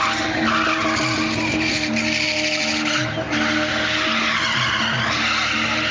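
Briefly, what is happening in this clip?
BMW E30 3 Series spinning donuts: the rear tyres screech continuously while the engine is held at high revs.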